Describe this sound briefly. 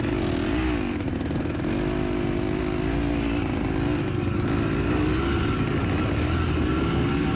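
Off-road dirt bike engine running while being ridden, its revs rising and falling continually.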